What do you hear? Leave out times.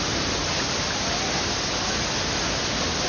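A steady, even high hiss that does not change or break, with no distinct calls or knocks standing out from it.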